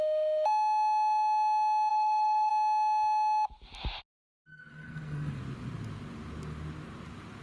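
Fire dispatch two-tone pager alert: a steady tone for about a second, then a higher steady tone held for about three seconds. It is followed by a short burst of noise, a brief silence, and traffic running on a town street.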